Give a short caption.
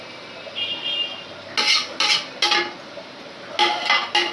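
Steel spoon clinking and scraping against the side of a metal pot while cooked pulao rice is stirred and turned over.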